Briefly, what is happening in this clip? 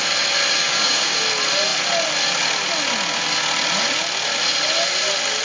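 X2 mini mill converted to CNC, its spindle running steadily as an end mill cuts a circular pocket in a metal plate. The X and Y axis stepper motors sing in repeated rising and falling pitches as the table traces the circles.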